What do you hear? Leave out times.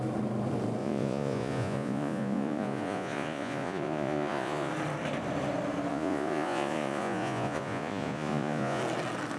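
Several stock cars' V8 engines running at speed around an oval track, the pitch falling again and again as cars go by, over a steady rumble.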